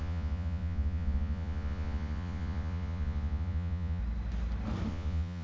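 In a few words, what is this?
motorcycle engine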